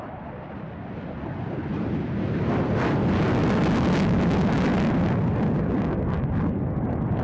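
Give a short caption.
F-15E Strike Eagle's twin afterburning jet engines at full power on takeoff.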